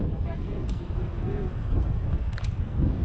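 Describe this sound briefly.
Strong wind buffeting the microphone with a heavy, steady low rumble, and choppy waves slapping against the kayak's hull.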